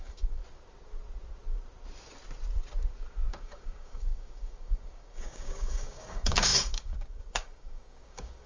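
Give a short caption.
Handling noise of small tools and parts on a wooden desk: scattered light clicks and knocks.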